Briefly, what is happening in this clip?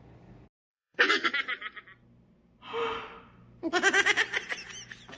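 A man laughing in runs of quick breathy 'ha' pulses, with a short breathy gasp between the two runs.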